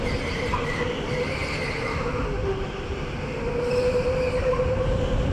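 Electric go-kart at racing speed: the motor gives a steady whine while the tyres squeal on and off through the corners, over a rough rush of wind and rumble on the helmet-mounted microphone.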